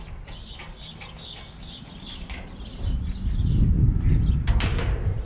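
Outdoor background: small birds chirping again and again, with a low rumble that builds in the second half and a brief sharp noise near the end.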